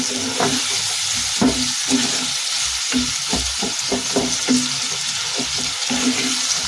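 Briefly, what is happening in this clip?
Sliced onion, carrot and tomato sizzling in hot oil in a non-stick kadhai, with a spatula stirring and scraping through them and knocking against the pan many times.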